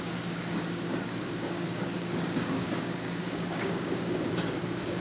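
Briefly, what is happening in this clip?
Toronto Rocket subway car heard from inside while running on the line: a steady hum over running noise.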